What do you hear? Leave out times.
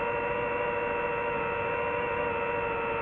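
DJI FPV drone's motors and propellers whining steadily in flight, heard from the drone itself.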